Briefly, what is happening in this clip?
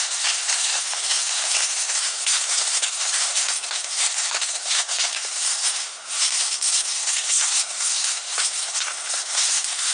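The North Face Nuptse down puffer jacket's nylon shell rustling and crinkling as it is stuffed by hand into its own stow pocket: a continuous crackly rustle with a few sharper clicks.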